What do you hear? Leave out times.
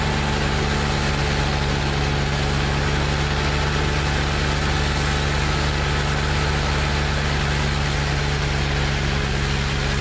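Trackless MT6 tractor's diesel engine running steadily while its front snowblower throws snow: a constant low engine drone under a rushing hiss.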